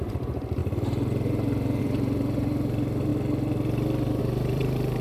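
Motorbike engine running steadily at low speed, heard from the rider's seat.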